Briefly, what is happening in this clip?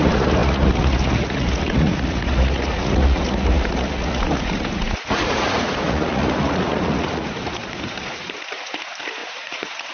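Heavy rain falling steadily.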